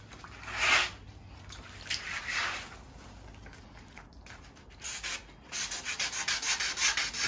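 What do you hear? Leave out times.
Hand sanding with 400-grit sandpaper on a primed windsurf board.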